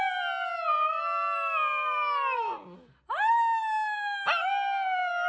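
Husky puppy howling: two long howls, the first ending about two and a half seconds in and the second starting half a second later. Each holds a fairly high pitch with a brief catch near its start, then slides down as it fades.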